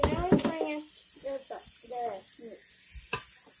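A person's voice talking over a faint steady hiss of running tap water in a stainless-steel sink, with one sharp knock about three seconds in.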